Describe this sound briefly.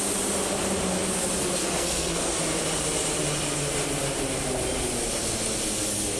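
Moscow metro 81-717.5 train pulling into the station and braking to a stop.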